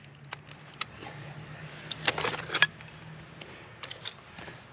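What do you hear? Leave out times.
Steel jackhammer chisel bits being handled, clinking and ringing against metal.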